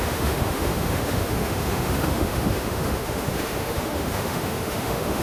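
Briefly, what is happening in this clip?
Whitewater of a small waterfall rushing steadily through a narrow rock chute into a pool.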